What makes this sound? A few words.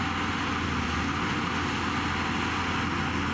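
bulldozer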